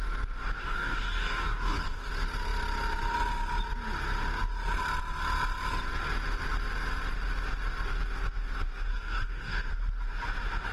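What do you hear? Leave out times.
Go-kart engine running at speed, heard from on board, its pitch rising and falling a little as the throttle changes.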